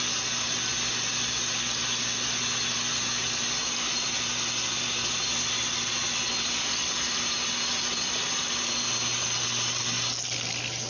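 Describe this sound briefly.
Black+Decker portable washing machine filling.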